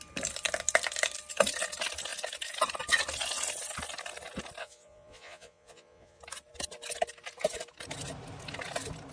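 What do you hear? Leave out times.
Lumps of mutton tallow being dropped into hot melting beeswax in a stainless steel pot and stirred with a metal spoon.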